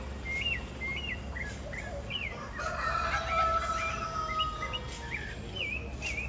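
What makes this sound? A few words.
rooster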